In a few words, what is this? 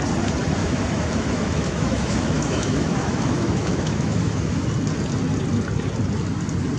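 rain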